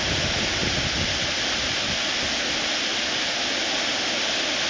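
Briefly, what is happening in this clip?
River water pouring over a low weir: a steady, unbroken rushing.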